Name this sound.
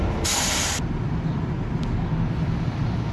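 air brake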